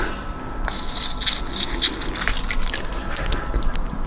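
A house key puncturing the side of an aluminium beer can, with small clicks and crinkles of the thin metal and a hiss that sets in about a second in as the carbonated beer starts to escape through the hole. A sharp click near the end.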